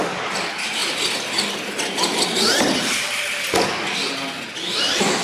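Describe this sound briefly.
A radio-controlled monster truck driving on a concrete floor: its motor whines up and down with the throttle over the sound of the tyres, with three sharp knocks.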